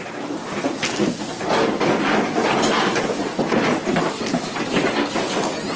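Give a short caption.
Continuous irregular metallic clattering and knocking from a pig transport trailer, its metal floor, bars and panels rattling as the pigs inside shift about.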